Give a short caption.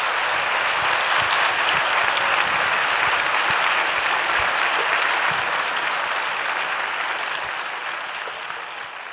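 Audience applauding steadily.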